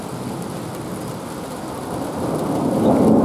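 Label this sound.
thunder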